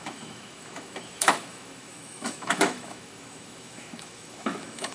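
A few separate sharp metal clicks and clunks as the bonnet latches of a 1930s Alfa Romeo are worked and one side of the bonnet is raised, the loudest about one and a half seconds in.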